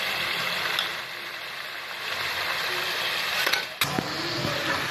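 Chicken curry masala frying in a metal pot: a steady sizzling, bubbling hiss as a steel ladle stirs it, with a couple of sharp clicks of the ladle about four seconds in.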